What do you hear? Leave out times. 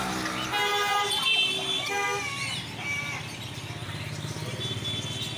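Street traffic.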